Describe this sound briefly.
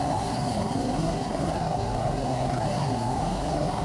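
Small petrol engines of several go-karts running steadily as the karts pull away from the pit lane.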